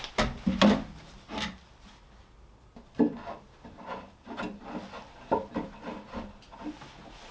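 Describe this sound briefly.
Wood being worked by hand.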